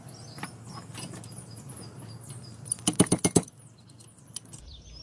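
A quick run of about seven sharp metal taps in under a second: a wrench striking the end of a screwdriver to drive the old 608Z bearing's stuck outer ring out of its housing. Birds chirp in the background.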